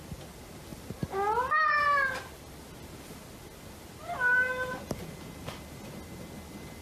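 A domestic cat meowing twice: a longer call that rises in pitch about a second in, then a shorter meow a few seconds later.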